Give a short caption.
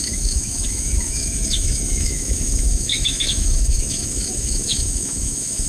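Chorus of insects, a steady high-pitched drone, with birds chirping over it now and then.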